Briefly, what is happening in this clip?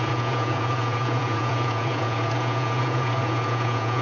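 Metal-cutting bandsaw running and sawing through 1-inch mild steel square bar: a steady motor hum with a constant thin high tone over the rasp of the blade.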